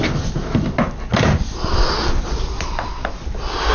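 A dull thunk about one and a half seconds in, with a few light clicks after it: cables and gear being handled and stowed in a low TV cabinet.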